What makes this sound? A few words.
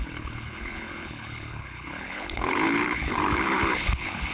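dirt bike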